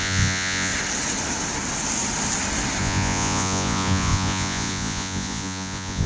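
Wind buffeting the microphone in irregular low gusts, over a steady rushing hiss of wind and rain. The gusts are strongest near the end.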